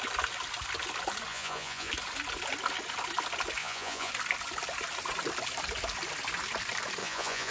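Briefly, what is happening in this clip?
Thin streams of water falling and splashing over rocks, a steady rush of trickling.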